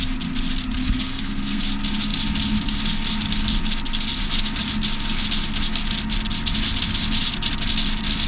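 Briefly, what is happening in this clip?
Bass boat's outboard motor running under way, a steady engine note over a loud rushing wash.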